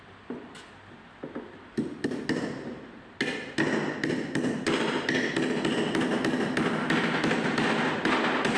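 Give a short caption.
Claw hammer driving nails into the timber battens of a wooden shuttering box: a few spaced blows.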